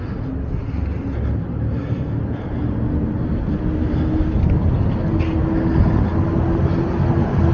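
Street traffic: the low rumble of a motor vehicle's engine, growing slowly louder, with a steady low drone through the middle.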